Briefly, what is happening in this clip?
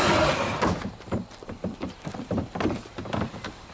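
Small wooden sliding window of a palanquin being opened.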